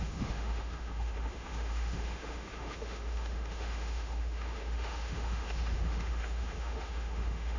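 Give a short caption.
Pond fish (pacu, tilapia and Java barb) splashing at the water's surface in a feeding frenzy on scattered pellet feed, a continuous watery splashing.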